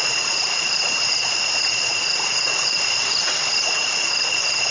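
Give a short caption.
Insect chorus.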